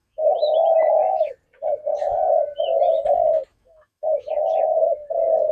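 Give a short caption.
Spotted doves cooing.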